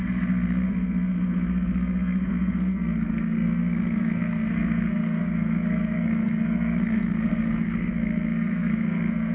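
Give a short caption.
Motorcycle engine idling steadily, heard close up from on the bike.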